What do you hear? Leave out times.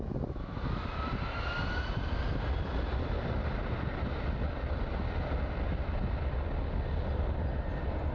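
Boeing 767-300ER's twin turbofan engines spooling up to takeoff power.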